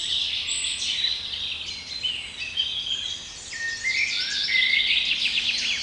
Soundscapes > Nature
AMB FOREST, DISTANT TRAFFIC, EARLY MORNING [stereo]
Early morning recording on the 2nd of June, in the forest near Ivancea.
birds, birdsong, field-recording, forest, moldova, nature, summer